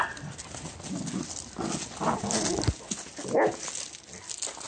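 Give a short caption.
A dog barking.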